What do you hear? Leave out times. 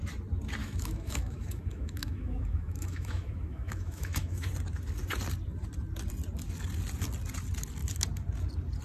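Leaves of a potted mai (Vietnamese yellow apricot) tree rustling and crinkling as a hand pushes through the foliage, in many short scattered rustles over a low steady rumble.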